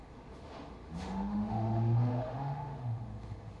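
A man's long wordless vocal sound, a hesitating hum or drawn-out 'eh', lasting about two seconds from about a second in, its pitch wavering slightly.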